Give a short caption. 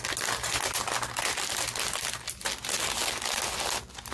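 Clear cellophane sleeve crinkling and crackling as hands open it and slide paper tags out.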